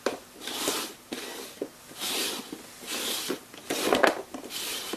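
Upturned plastic pots being slid and shuffled around on a flat board, in a series of short scrapes with light knocks as they are set down.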